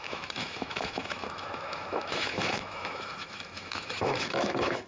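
Scattered clicks, knocks and rustling as hands work the harness straps, metal clips and plastic shell of a child car seat.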